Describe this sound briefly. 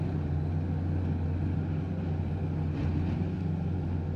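Heavy goods truck's diesel engine running steadily as the truck pulls away, a low hum that slowly fades.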